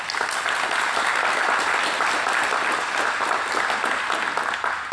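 Audience applauding, a dense patter of many hands clapping that starts at once and fades out near the end.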